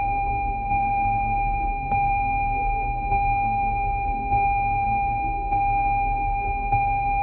Sound effects > Vehicles
BEEPVeh-Samsung Galaxy Smartphone, CU Warning Chime, Slow, Toyota Highlander, Looped Nicholas Judy TDC
A slow warning chime on a Toyota Highlander.
toyota-highlander, Phone-recording, chime, warning, car, slow